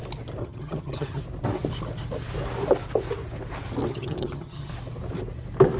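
Water dribbling and splashing quietly into a plastic bowl as toothbrushes are rinsed, with a few small knocks and a sharper knock near the end.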